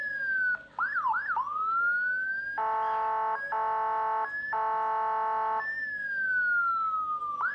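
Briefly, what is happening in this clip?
Whelen HF 60-watt, 12-volt siren module sounding loudly through a chrome horn speaker and switched between tones.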